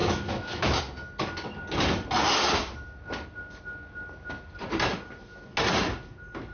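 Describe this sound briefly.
Signal box equipment being worked: a string of clunks, knocks and longer sliding scrapes.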